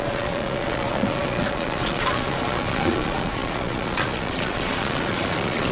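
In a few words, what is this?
ladle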